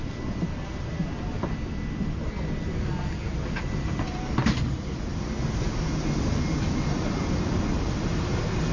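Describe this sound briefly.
Steady low rumble of wheeled suitcases and footsteps on the floor of an airport jet bridge.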